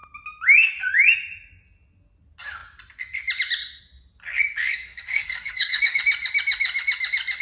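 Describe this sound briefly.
Male cockatiel singing.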